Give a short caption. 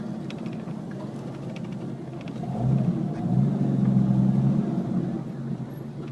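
Off-road vehicle's engine running under load on a rough dirt trail, heard from on board. The revs rise and fall several times as the driver works the throttle over the bumps and up the slope.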